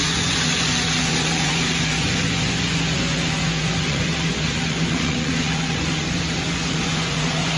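KATO N-scale 0 series Shinkansen model train running past on the layout track, a whirring, rolling hiss that is strongest in the first couple of seconds and eases as it moves away. A steady low hum runs underneath.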